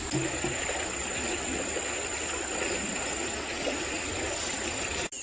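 Insects trilling steadily in one continuous high tone, with faint rustling underneath; the sound drops out for an instant near the end.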